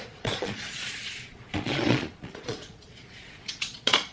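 Things being handled and moved about on a desk: rustling, then a few sharp clicks and knocks near the end.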